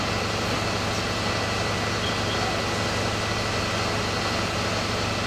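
Engine running steadily at a constant speed, a continuous low hum under an even hiss, from fire-service equipment at the scene.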